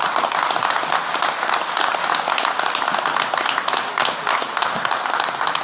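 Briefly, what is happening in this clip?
Audience applauding.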